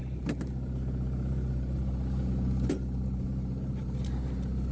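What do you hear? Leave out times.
A boat's motor running steadily at trolling speed, a constant low hum.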